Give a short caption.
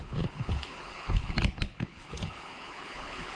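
Parts of a plastic artificial Christmas tree being handled and fitted together: irregular rustles, clicks and knocks, with a couple of longer scrapes, over a steady whooshing background noise.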